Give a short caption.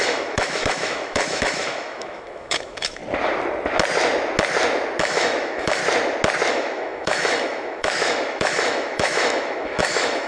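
Glock 34 9mm pistol fired in quick strings of shots, several dozen in all, broken by short pauses between strings.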